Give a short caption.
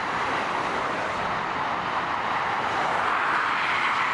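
Steady road traffic noise from cars and lorries, mostly tyre roar, swelling several times as vehicles pass close by.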